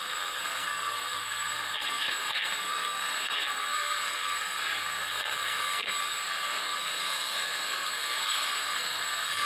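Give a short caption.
Steady rushing noise of a motorboat running at speed, wind and churning water hissing past.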